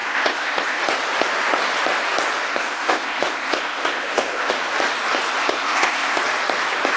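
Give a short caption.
Audience applauding in an auditorium.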